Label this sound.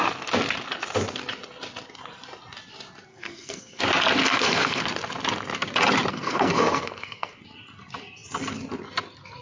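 monkey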